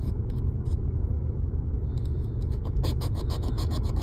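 Scratch-off lottery ticket being scratched: short scraping strokes, a few early and then a quick run of about ten near the end, over a low steady hum.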